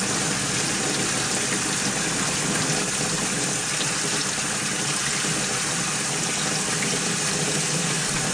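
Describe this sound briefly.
Water running from a faucet into a plastic utility sink basin, a steady splashing stream.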